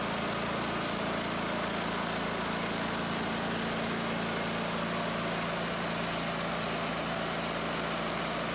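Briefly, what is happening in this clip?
Timberking 1600 portable band sawmill running steadily, its engine under load as the band blade saws through an oak log.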